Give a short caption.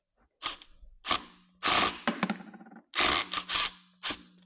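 Cordless drill-driver running in reverse in short stretches with a steady hum, backing tight Phillips screws out of an e-bike hub motor's side cover. Loud, sharp rattling bursts come in between the stretches of hum.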